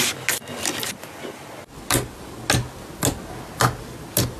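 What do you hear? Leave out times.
Slime clicking and popping as fingers press and poke into it: a few irregular sharp pops.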